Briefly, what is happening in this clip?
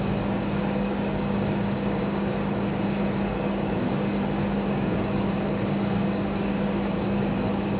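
Steady electrical-mechanical hum of a rolled-ice-cream cold plate's refrigeration unit running, a constant low tone with fainter overtones above it.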